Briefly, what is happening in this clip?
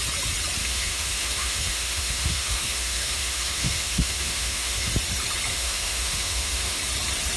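Water jetting from a two-stage float valve inlet and spraying into a water tower tank with the valve fully open: a steady loud hiss over a low rumble, with a few soft knocks.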